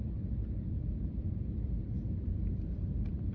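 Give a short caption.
Steady low rumble inside the cabin of an Airbus A321neo descending on approach: the drone of its Pratt & Whitney PW1100G geared turbofans and the airflow past the fuselage.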